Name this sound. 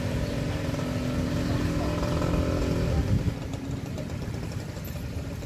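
vehicle engine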